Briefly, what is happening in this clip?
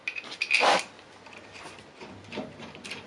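Metal tools and small parts being handled: scattered clinks and clicks.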